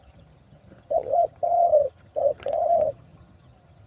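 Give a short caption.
Spotted dove cooing.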